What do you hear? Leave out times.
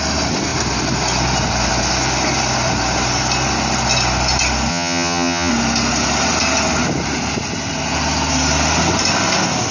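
Heavy diesel engines of a Caterpillar 320C excavator and a Mitsubishi ten-wheel dump truck running steadily, their pitch rising and falling now and then.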